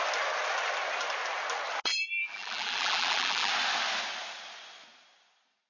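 Stadium crowd noise that stops abruptly about two seconds in. A sharp metal-bat ping rings briefly, and a swell of crowd noise follows and fades away to nothing.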